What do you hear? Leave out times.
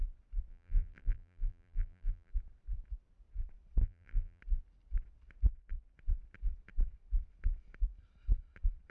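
A runner's own footsteps on a rocky path, heard through a camera carried on the body.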